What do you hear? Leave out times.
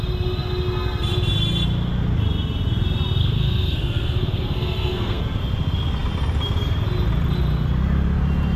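Busy street traffic heard from a slow-moving scooter: a steady low rumble, with other vehicles' horns tooting in short spells again and again.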